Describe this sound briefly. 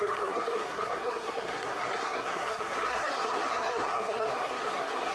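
Narrow-gauge forest-railway steam locomotive working a train in the distance: a steady rumbling running sound, with hissing swells of exhaust steam that come and go.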